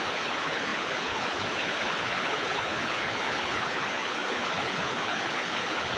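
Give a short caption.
Mountain waterfall: a steady, even rush of falling water that holds at the same level throughout, with no breaks or separate events.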